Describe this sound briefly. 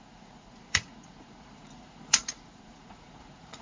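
Light scraping and small clicks of a metal pick working a spring into place inside an airsoft G19 pistol frame.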